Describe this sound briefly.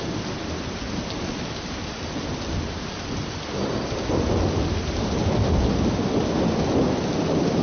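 Heavy rain falling steadily with rolling thunder, the low rumbles swelling and dying away several times.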